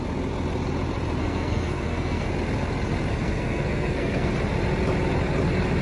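Fire engine's diesel engine running steadily beside a charged hose line, a continuous low rumble.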